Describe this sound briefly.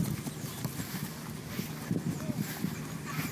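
Running footsteps and ball touches on grass: a series of short, irregular low thuds.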